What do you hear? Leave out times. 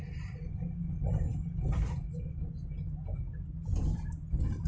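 Vehicle driving, heard from inside the cab: a steady low engine and road rumble with occasional sharp knocks and rattles.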